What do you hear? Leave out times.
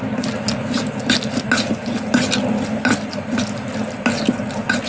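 Metal spoon stirring raw chicken pieces with egg and spices in a stainless steel bowl: irregular clinks and scrapes of the spoon against the bowl.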